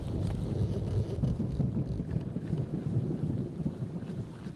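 Thunder from an approaching storm: a loud, long rolling rumble that slowly fades near the end.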